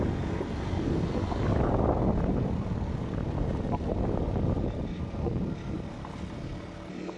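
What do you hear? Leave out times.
Motocross bike engine running while riding, with wind buffeting the microphone.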